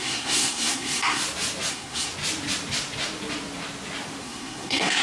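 Paintbrush stroking a watercolour wash across paper drawn with wax crayon and oil pastel: faint, rhythmic brush strokes, about three a second. A short, louder rustle follows near the end.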